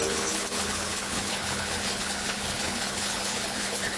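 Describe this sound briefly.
Metal lathe running steadily with a constant hum while its tool turns down a long metal shaft.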